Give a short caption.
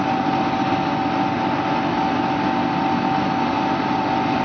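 A 200-litre vacuum homogenizer emulsifier mixer running on water.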